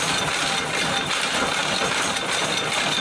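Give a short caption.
Keller power hacksaw switched on and sawing through 1-inch-thick 1018 mild steel bar with a 6 TPI Starrett Redstripe blade: a loud, rhythmic metal-on-metal rasp as the blade strokes back and forth in the cut.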